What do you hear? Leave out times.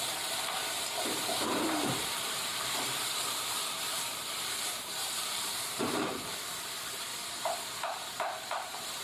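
Marinated chicken pieces frying in hot olive oil in a nonstick pan: a steady, loud sizzle, with scattered clicks and scrapes of a wooden spoon stirring.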